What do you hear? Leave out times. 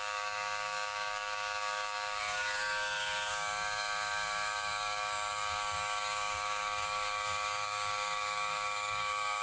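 Cordless electric hair clipper buzzing steadily as it cuts a short fade on the back and sides of the head.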